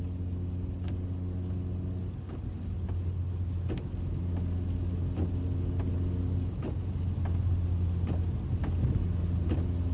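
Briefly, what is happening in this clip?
Honda Accord driving on a wet highway, heard from inside the cabin: a steady engine drone over tyre and rain noise.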